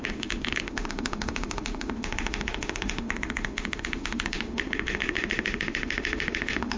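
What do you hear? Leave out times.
Fast typing on a custom 60% mechanical keyboard: an acrylic Tofu60 case, a polycarbonate plate, and lubed and filmed Everglide Aqua King linear switches. It comes as runs of quick keystrokes with short pauses.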